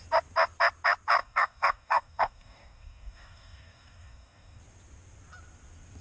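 A turkey call worked by a hunter, giving a run of about nine hen yelps at roughly four a second that stops after about two and a half seconds: a hen yelp sequence meant to draw in a gobbler.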